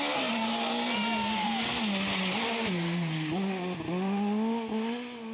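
Škoda Fabia S2000 rally car's engine revving hard through a tight bend. The engine note falls about two and a half seconds in and jumps back up a second later as it accelerates away.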